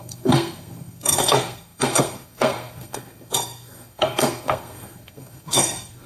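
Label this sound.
wrench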